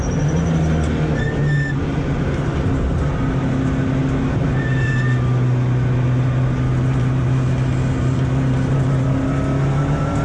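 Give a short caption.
Volkswagen Golf Mk1's four-cylinder engine heard from inside the car, pulling hard with its pitch rising.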